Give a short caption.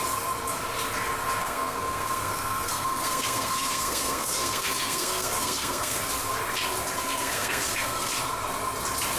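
Shower running steadily: an even hiss of falling spray with frequent small splashes.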